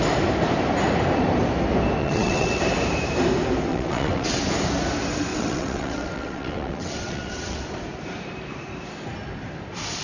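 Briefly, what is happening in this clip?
New York City subway R62A train running on the rails: a loud, steady rumble of wheels and running gear.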